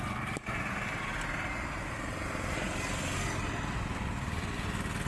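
An engine running steadily, with a brief gap in the sound about half a second in.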